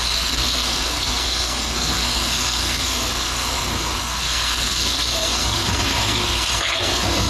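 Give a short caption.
Breaded chicken pieces shallow-frying in oil in a skillet, a steady sizzle.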